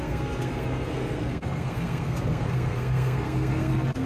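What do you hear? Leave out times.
Tractor engine running steadily as it drives along, heard from inside the cab, its pitch shifting slightly a couple of times.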